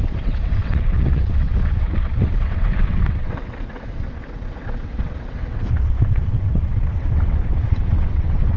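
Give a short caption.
Bicycle tyres rolling over a gravel road, heard as a steady crunching rumble with scattered knocks, under heavy wind buffeting on the microphone.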